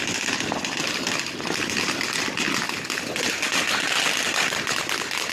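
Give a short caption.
Fireworks crackling.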